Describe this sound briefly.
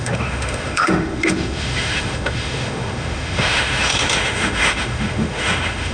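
Small metal clicks and taps of needle-nose pliers working at the castle nut and cotter pin on a brake drum hub.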